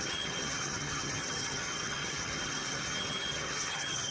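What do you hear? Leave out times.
Gas (butane) soldering iron hissing steadily with a thin, high whistle as it heats a wire onto a car speaker's terminal tab.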